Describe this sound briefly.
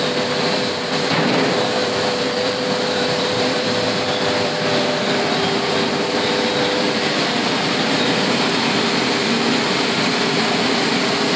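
Semi-automatic glass bottle washing machine running.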